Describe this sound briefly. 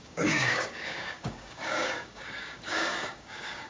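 Heavy, laboured breathing of a man doing burpees without rest.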